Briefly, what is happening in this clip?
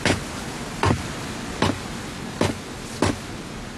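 Slow, evenly paced footsteps on a hard floor, about nine steps.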